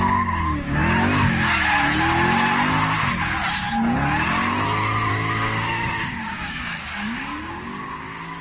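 A drift car's engine revs up and down repeatedly over a continuous tyre squeal as the car slides sideways with its rear tyres spinning and smoking. It fades toward the end as the car moves away.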